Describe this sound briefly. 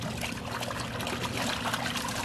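Panda automatic single-tub portable washing machine agitating with its lid closed.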